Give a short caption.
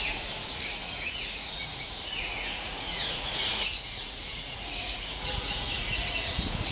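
A large mixed flock of aviary cage birds, canaries, Java sparrows and budgerigars among them, chirping and twittering all at once in a dense, unbroken chorus. A low rumble comes and goes underneath.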